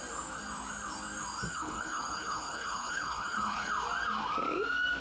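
Emergency-vehicle siren in yelp mode, sweeping quickly up and down about two to three times a second, then changing into one longer held tone near the end.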